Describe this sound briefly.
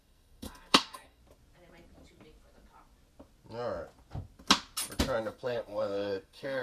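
A kitchen knife chopping celery on a cutting board.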